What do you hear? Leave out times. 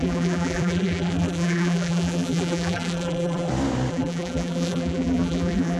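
Motocross bike engines running and revving, the pitch rising and falling throughout.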